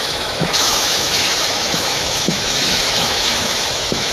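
Peas and tomato-spice masala sizzling as they fry in hot oil in an aluminium kadai, stirred with a wooden spoon. The sizzle steps up just under a second in and then holds steady, with a few faint knocks.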